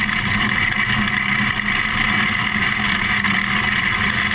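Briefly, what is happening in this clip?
Small winged sprint car's engine running steadily at racing speed, heard from on board the car with wind and chassis rattle mixed in.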